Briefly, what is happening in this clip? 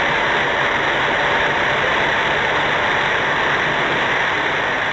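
Steady vehicle noise heard from inside a car: an even rushing noise with a low steady hum beneath it, unchanging throughout.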